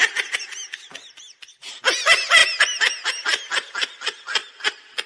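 High-pitched laughing in quick short bursts, thinner at first and coming about four or five times a second from about two seconds in.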